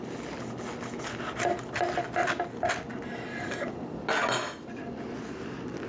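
Large kitchen knife sawing through a toasted burger bun, its blade scraping and tapping on a wooden cutting board in about four quick strokes, then two louder knocks of the knife on the board about four seconds in.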